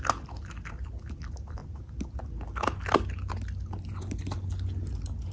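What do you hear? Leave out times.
Shiba Inu puppy biting and chewing a hard baked dog biscuit held in a hand.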